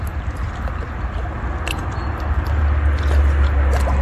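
Small waves lapping and splashing against shoreline rocks: a steady wash of water with scattered small splashes and ticks, over a low rumble that grows louder about two-thirds of the way through.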